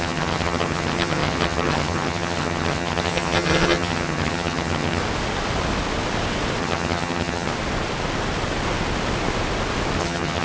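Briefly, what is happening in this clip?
Steady loud hiss, even from low to high pitches, typical of the self-noise of a trail camera's microphone, with a few faint clicks scattered through it.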